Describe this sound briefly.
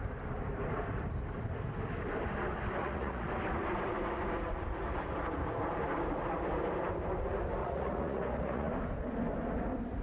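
Jet engine noise from a formation of four Kawasaki T-4 jets flying overhead.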